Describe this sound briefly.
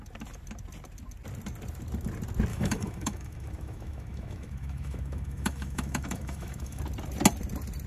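Bicycle towing a homemade camper trailer, pushed over rough dirt ground, the trailer and bike rattling with scattered sharp knocks and clicks.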